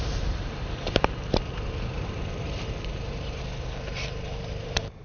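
Steady low rumbling noise with a faint hum, broken by a few sharp cracks, three of them close together in the second second; it all cuts off abruptly with a last crack about four and a half seconds in.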